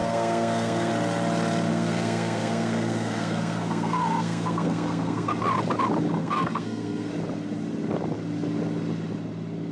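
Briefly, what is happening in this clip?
de Havilland Canada DHC-6 Twin Otter floatplane's twin turboprop engines run up to takeoff power as it accelerates across the water on its floats.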